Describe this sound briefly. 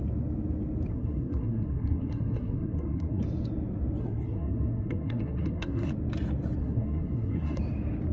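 Steady low hum of a car idling, heard from inside the cabin.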